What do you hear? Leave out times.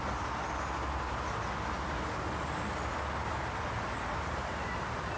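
Distant birds calling: scattered short high chirps and whistles over a steady background hiss and low rumble.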